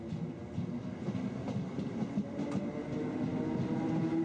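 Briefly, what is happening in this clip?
Electric multiple-unit passenger train pulling away from the platform: a motor whine rising slowly in pitch and growing steadily louder as it accelerates, with clicks and the clatter of wheels on the rails.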